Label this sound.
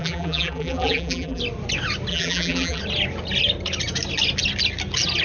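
budgerigar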